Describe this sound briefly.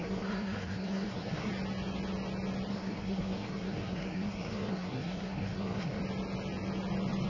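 A steady mechanical hum.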